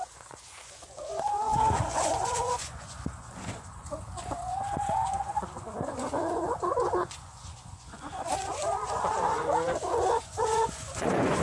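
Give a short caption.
Backyard hens clucking and chattering in a steady run of short, wavering calls.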